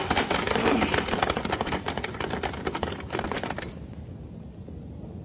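Clattering of a horse-drawn cart, hooves and wheels, going away and fading over about four seconds before it cuts off.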